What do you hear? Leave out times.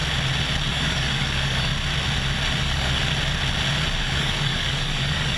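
Cessna 172SP's four-cylinder Lycoming engine and propeller droning steadily in cruise flight, heard from a camera mounted outside under the wing, with a constant rush of air.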